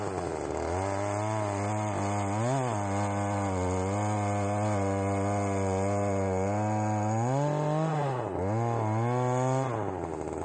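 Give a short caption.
Ryobi 14-inch chainsaw cutting through a stump flush with the ground.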